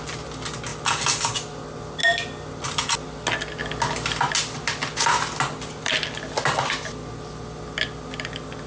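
Ice cubes knocked out of an ice tray and dropped into a glass bowl of broth: a run of irregular light clicks and knocks, several a second, thinning out near the end.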